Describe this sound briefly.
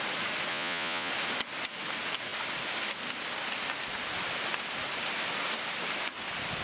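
Heavy hail and rain pouring down onto a street and parked cars.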